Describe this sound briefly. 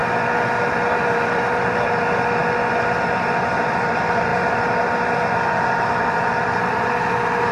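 M1A1 Abrams tank's gas turbine engine running with a steady, multi-toned whine.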